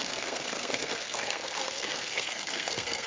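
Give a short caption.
Running water, a steady gushing and trickling.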